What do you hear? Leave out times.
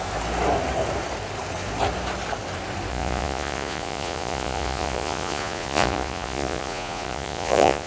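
A vehicle driving slowly up a wet, muddy track: engine and tyres running under steady wind and water noise at the open window.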